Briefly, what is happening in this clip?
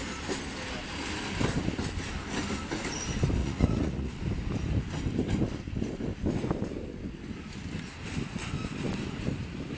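Freight container wagons rolling past close by, their wheels clattering continuously over the rail joints.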